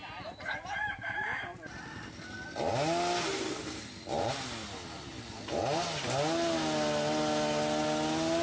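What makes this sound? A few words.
chainsaw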